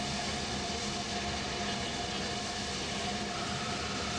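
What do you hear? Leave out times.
Standing steam locomotive hissing steadily.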